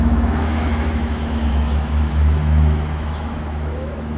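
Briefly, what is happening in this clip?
A steady low mechanical hum, like an engine running, with a few faint bird chirps and calls over it.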